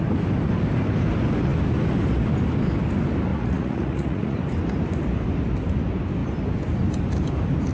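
Steady low rumble of ocean surf at the beach.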